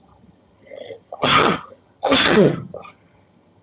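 A person sneezing twice in quick succession, both sneezes loud and about a second apart, after a short intake of breath.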